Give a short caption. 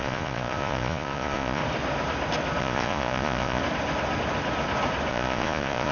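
Semi-trailer prime mover's diesel engine running while reversing, with its reversing alarm beeping in a steady, even rhythm over the engine.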